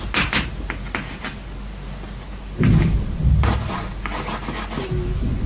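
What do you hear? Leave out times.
Chalk writing on a blackboard: soft scratching of chalk strokes with scattered sharp taps as the chalk strikes the board.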